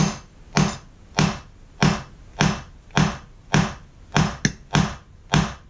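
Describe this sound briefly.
Small ball-pein hammer striking the steel hook of a spring balance held on a flat steel plate.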